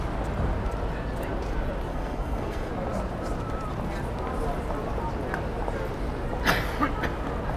St. Ann's Square, Manchester - Visiting German Christmas Market
Walking around the German Christmas market in Manchester. Voices, buskers playing Christmas Carols...